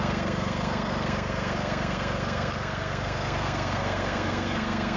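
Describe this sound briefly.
Riding lawn mower engine running steadily while mowing.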